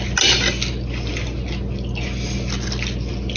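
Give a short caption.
A man chewing and biting into food, meat and salad greens, close to the microphone: soft, irregular crunching and mouth sounds.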